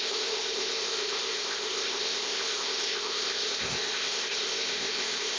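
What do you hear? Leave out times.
Breaded chicken pieces frying in hot oil in a pan: a steady, dense sizzle. A faint steady hum runs under it.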